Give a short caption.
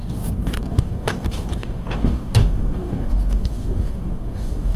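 Trading cards handled by hand: faint, scattered clicks and rustles of card stock as a stack is flipped through.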